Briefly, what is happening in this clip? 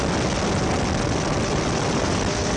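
Vintage sports car's engine under hard acceleration on a race track, heard from the driver's seat.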